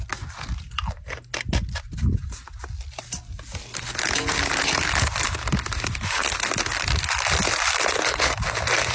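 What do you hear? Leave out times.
Plastic bag of an MRE flameless ration heater being torn open and crinkled in the hands.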